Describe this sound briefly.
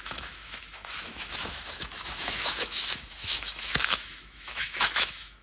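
A stiff bristle brush scrubbing a liquid over the rough wooden lid of an old chest, a steady scratchy rubbing.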